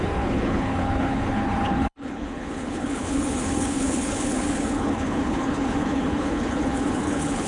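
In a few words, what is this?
farm machinery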